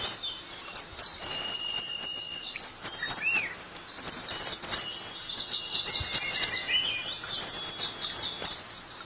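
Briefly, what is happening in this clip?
Wild birds singing: repeated short phrases of quick, high chirps, several notes in each, with a few longer steady whistles, over a faint steady hiss.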